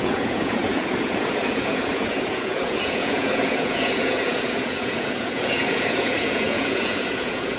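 Intercity passenger coaches behind an electric locomotive rolling past along the platform as the train pulls in: steady, unbroken noise of wheels running on the rails.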